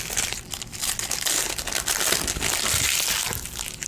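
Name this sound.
card pack wrapper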